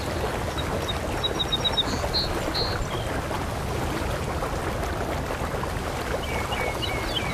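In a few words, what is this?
ocean and birds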